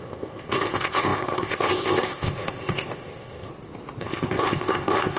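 Glue and red gouache paint being stirred in a plastic tub: quick, faint scraping and tapping of the stirrer against the container, in two spells with a short pause in the middle.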